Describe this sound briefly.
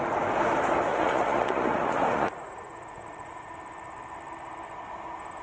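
Small diesel switcher locomotive running past close by with a passenger coach, its engine and steel wheels on the rails making a loud, steady sound.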